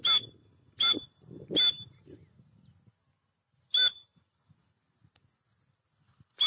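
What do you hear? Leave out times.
Grey francolin (teetar) calling.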